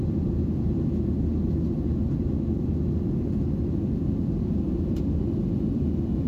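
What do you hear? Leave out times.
Jet airliner cabin noise heard at a window seat in flight: a steady, unchanging low rumble of the engines and the air rushing past the fuselage.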